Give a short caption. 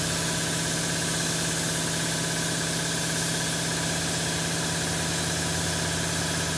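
Air spray gun hissing as gelcoat flake is sprayed, over the steady hum of an air compressor running.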